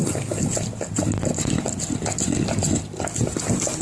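English bulldog licking at a wall: irregular wet smacks and clicks of the tongue and jowls, with one louder knock a little under one and a half seconds in.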